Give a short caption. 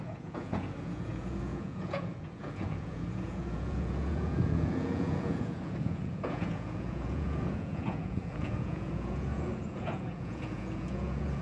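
Diesel dump truck engines revving hard and labouring as one truck strains to pull another out of deep mud, the pitch rising and falling with the throttle. Several sharp knocks break in over the engine noise.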